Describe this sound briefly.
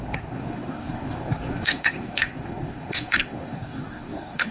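Plastic fidget cube's controls clicked under the thumb: sharp clicks in short, irregular runs separated by pauses.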